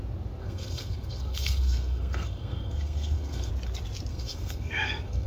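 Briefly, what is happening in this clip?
Hands scraping, crumbling and patting garden soil and dry leaves while backfilling around a planted tomato seedling: scattered rustles and small crackles.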